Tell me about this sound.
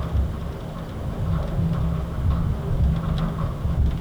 Soundscapes > Nature
Light rain recorded early in the morning at 5am. Rain is falling on the balcony, which is metallic and produces some interesting sound variations Recorded with Tascam Portacapture X6